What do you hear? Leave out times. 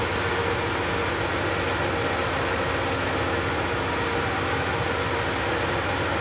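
Steady, unchanging hum and hiss of a stopped Amtrak Superliner passenger train idling at the platform.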